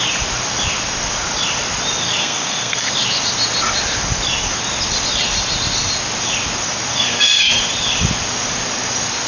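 Outdoor ambience with a steady hiss and birds chirping: a string of faint, short falling chirps, and one clearer chirp about three-quarters through. A soft low bump follows just after the clearer chirp.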